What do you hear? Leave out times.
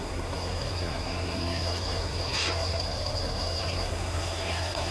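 ParkZone F4U-1A Corsair electric RC plane passing.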